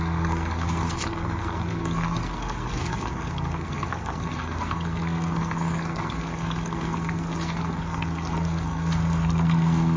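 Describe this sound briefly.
Small electric tabletop cascade fountain running, water trickling and splashing steadily from spout to bowl, with a steady low hum underneath.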